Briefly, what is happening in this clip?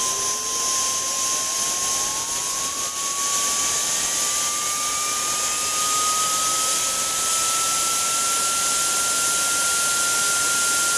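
JetJoe 1400 model jet turbine engine running, a loud high whine over a rushing hiss. It spools up as the throttle is advanced from about a quarter to three-quarters.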